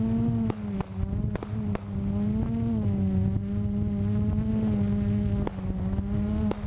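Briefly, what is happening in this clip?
Multirotor FPV drone's electric motors and propellers droning close to the onboard camera's microphone, a steady hum whose pitch wavers up and down as the throttle changes.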